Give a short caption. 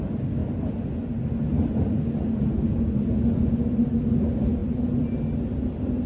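Toei 12-000 series linear-motor subway car running, heard from inside the car: a continuous rumble of wheels on the track with a low steady hum.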